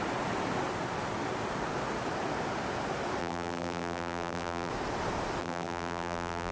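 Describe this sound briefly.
Steady rush of river water tumbling over small cascades.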